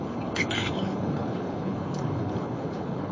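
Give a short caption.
Tableware at a meal: a handful of short, sharp clicks and clinks of utensils against dishes over a steady low hiss.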